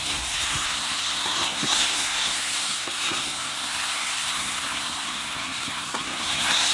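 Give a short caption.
Chicken pieces sizzling in oil and spice paste in a wok while a metal spatula stirs and turns them, a steady frying hiss with small clicks of the spatula. This is the kosha stage of a chicken curry: the meat is being sautéed in the masala until the masala is fully cooked.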